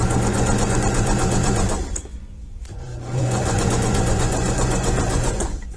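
Electric sewing machine stitching a narrow hem: a steady motor hum with a rapid, even stitch clatter, running in two bursts with a pause of about a second between them, and stopping again near the end.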